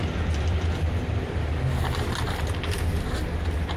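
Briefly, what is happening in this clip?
A steady low hum, with scattered crackling rustles of paper evidence bags and a plastic bag being handled.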